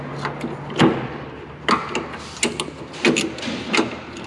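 Steel parts and hand tools clinking and knocking as they are fitted at a dozer blade's hydraulic cylinder mount: about five sharp metallic knocks, irregularly spaced, with a louder clatter starting right at the end.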